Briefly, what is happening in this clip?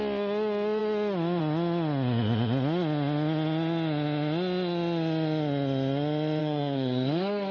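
Two-stroke chainsaw cutting through a tulip poplar trunk.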